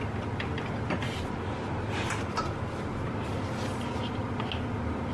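A few faint, scattered metallic clicks and taps from hand work on an alternator's mounting bolts, over steady low background noise.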